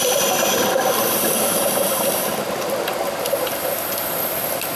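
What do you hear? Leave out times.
Scuba diver's breathing through a regulator underwater.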